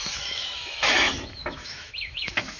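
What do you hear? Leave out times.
Angle grinder cutting a roof tile: a steady high grinding, the motor's whine dipping and rising in pitch as the disc is pressed into the tile.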